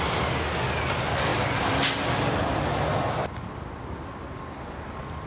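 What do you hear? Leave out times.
Busy street traffic with heavy diesel vehicles running.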